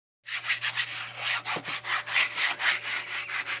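Hand sanding of a fan's body with sandpaper: quick back-and-forth scraping strokes, about four or five a second, starting about half a second in. The fan is being sanded down ready for painting.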